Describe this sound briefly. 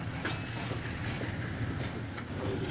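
A freight train's hopper wagons rolling past close by: a heavy steady rumble and rattle of steel wheels on rail, with clickety-clack over the rail joints.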